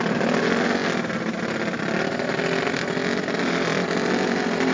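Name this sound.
mini bike engine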